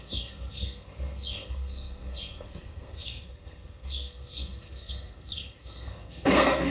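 A small bird calls over and over in the background, short falling chirps two or three a second. Near the end comes a single cough, the loudest sound.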